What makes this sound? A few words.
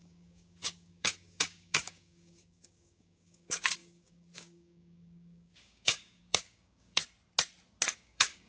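wood splitting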